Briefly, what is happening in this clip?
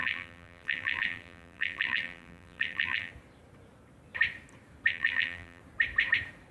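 Quail calling.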